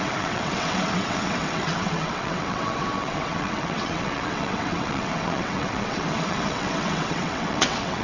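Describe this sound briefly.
Steam locomotive moving slowly tender-first over pointwork.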